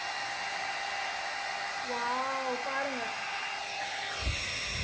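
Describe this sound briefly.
Handheld hair dryer running on a steady blow, a constant rush of air with a steady motor whine.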